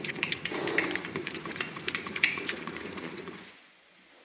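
Horse-drawn carriage arriving: a horse's hooves clopping in quick irregular clicks over a low rumble of wheels, dying away a little before three and a half seconds in.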